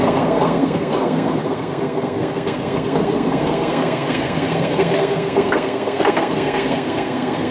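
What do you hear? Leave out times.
Bosch Classixx dishwasher running a wash programme: water spraying and sloshing inside the tub.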